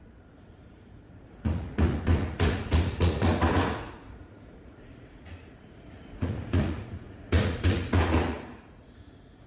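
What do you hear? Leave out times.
Hammer tapping small nails into the back panel of an IKEA Billy bookcase laid flat. The blows come in about six runs of several quick strikes each, with short pauses between runs.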